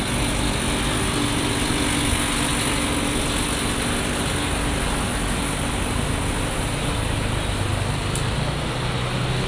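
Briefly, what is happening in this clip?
City street traffic.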